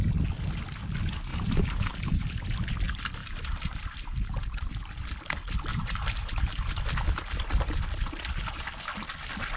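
Water pouring and trickling steadily from a plastic jerrycan onto a mound of dry earth and straw, wetting the soil to mix mud.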